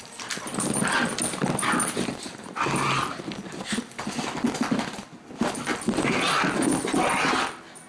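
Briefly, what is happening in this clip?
A greyhound and a poodle play-fighting, with dog vocal noises and scuffling that come in three louder bouts.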